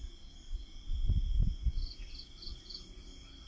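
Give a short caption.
Night insects, crickets among them, chirping without a break: one steady high trill, with another insect's rapid pulsing chirps coming and going. Low rumbles and thumps sound underneath.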